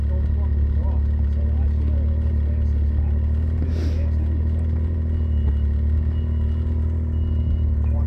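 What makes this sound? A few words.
snowmobile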